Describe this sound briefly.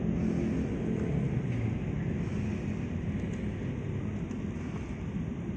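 A Honda Brio Satya hatchback rolling slowly over brick paving blocks, its engine running under a steady rumble of tyres on the pavers.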